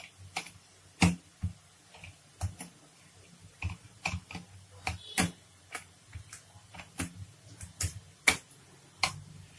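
Cashew nuts being snapped apart by hand over a steel plate: irregular sharp clicks, one or two a second, as the nuts crack and pieces drop onto the plate.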